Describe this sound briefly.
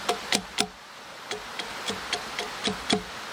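A hatchet striking a wooden stake against a log.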